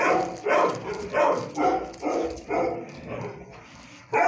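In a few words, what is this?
dog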